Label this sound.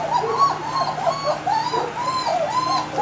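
puppy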